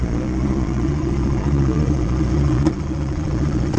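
Motorcycle engine running steadily, with a sharp click about three seconds in and another near the end.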